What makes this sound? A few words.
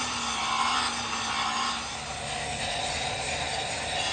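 angle grinder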